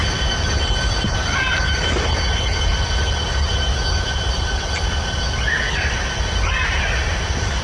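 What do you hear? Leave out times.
Steady outdoor background: a constant high-pitched drone over a low rumble.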